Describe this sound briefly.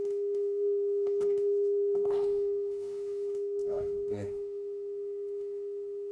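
A steady 400 Hz test tone from a Nakamichi ZX-7 cassette deck, used as the reference tone for checking level and azimuth.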